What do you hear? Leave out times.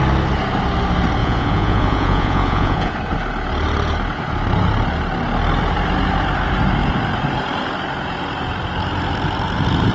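Kubota M6040SU tractor's diesel engine running under load as its front blade pushes mud.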